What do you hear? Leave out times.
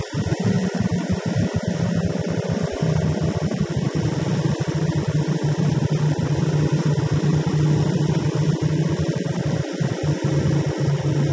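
Steady low hum of a motorcycle engine and road noise at cruising speed, picked up by a camera mounted on the bike.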